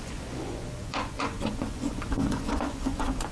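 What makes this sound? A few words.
screwdriver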